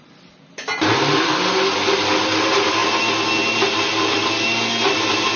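Electric mixer grinder switched on about half a second in. Its motor spins up and then runs steadily and loudly, grinding fried onion masala, roasted coconut powder and a little water into a wet paste.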